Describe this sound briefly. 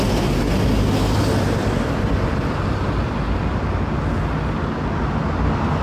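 Street traffic.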